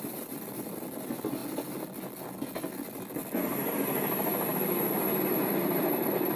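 Steady engine-like rumble and wind noise on the deck of a cargo ship under way, stepping up louder about three and a half seconds in.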